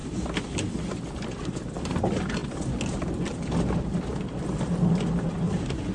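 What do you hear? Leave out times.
A vehicle driving over a rough overgrown forest track: a steady low rumble with brush and branches scraping against it and a scatter of clicks and knocks.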